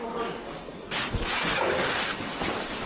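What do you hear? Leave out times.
Indistinct background voices and footsteps in a library hall.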